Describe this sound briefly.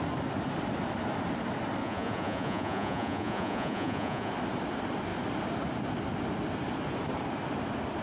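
Sea surf breaking and washing over rocks close by: a steady, continuous rush of churning water.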